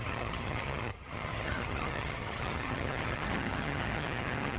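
DEMU (diesel-electric multiple unit) train rolling past slowly, a steady rumble of wheels on rail with a high squeal that comes and goes. The sound dips briefly about a second in.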